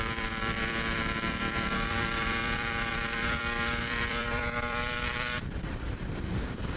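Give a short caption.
Yamaha RX-King two-stroke single-cylinder motorcycle with a stock-style Packing Power aftermarket exhaust, running at a steady pitch while cruising.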